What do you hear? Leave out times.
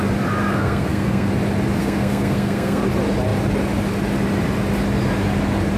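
A steady machine hum with a constant low drone and no change in pitch or level.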